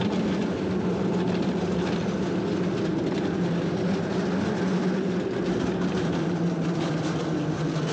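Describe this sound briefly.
Wiegand Bobkart sled running down a stainless-steel trough track, its wheels rumbling with a steady drone.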